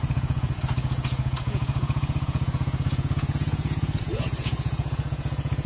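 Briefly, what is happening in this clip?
A small engine running steadily with a rapid, even low thumping.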